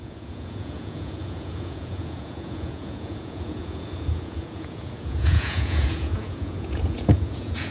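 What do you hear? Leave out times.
Insects chirping in a steady, rapid, high-pitched pulse.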